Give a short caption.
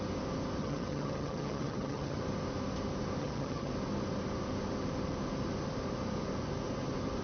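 Cessna 208 Grand Caravan's Pratt & Whitney PT6A turboprop engine and propeller running steadily, heard inside the cabin: a loud, even drone with several steady hums and a high-pitched whine.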